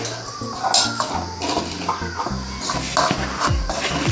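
A hand mixing chopped okra in a moist gram-flour batter in a stainless steel bowl: soft wet squishing and rustling, with a couple of sharp clicks against the steel bowl about a second in and again about three seconds in.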